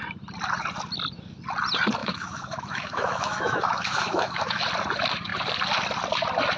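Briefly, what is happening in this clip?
Shallow muddy water splashing and sloshing as feet wade quickly through it, with dripping and trickling.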